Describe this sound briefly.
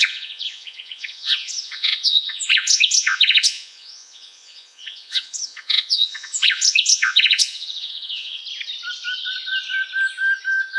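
A songbird singing.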